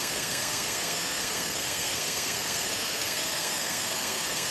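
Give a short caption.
Fountain water pouring in a sheet down a long wall and splashing into the pool below: a steady, even rush.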